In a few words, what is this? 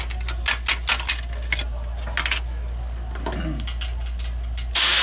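spray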